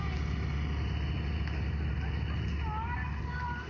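Soundtrack of a phone video of a car on fire beside a road, played back into the room: a loud, steady low rumble with a few faint voices near the end.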